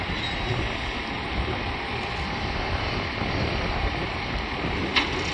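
Wind buffeting the microphone in a low, uneven rumble, over the steady background hum of an airport apron with aircraft and ground vehicles at the gates.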